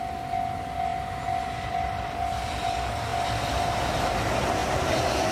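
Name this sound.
freight train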